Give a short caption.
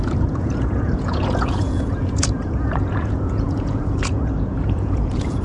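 Kayak on the water: paddle and water sounds with a few sharp light clicks or knocks, over a steady low rumble.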